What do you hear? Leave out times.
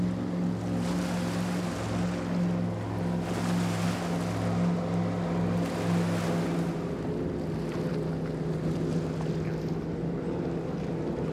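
Offshore powerboats running past at speed: a steady, low multi-engine drone over rushing water and spray.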